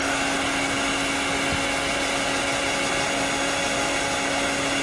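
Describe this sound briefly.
Handheld craft heat tool blowing steadily over a chalk-paste board, with a steady motor hum under the rush of air, drying the freshly applied chalk paste.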